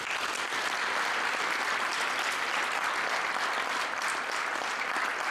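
An audience applauding, breaking out all at once and holding steady.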